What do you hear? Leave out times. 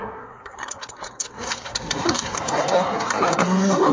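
Steel four-link suspension bars and brackets being handled: repeated metal clinks and rattles, with rough scraping swells in between.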